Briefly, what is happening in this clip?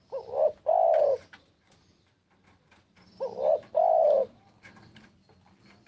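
Spotted dove cooing.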